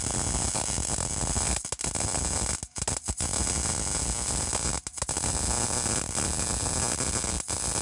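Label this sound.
MIG welder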